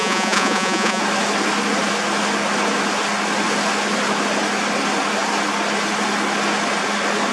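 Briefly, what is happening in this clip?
A boat's motor running steadily, with water rushing along the hull.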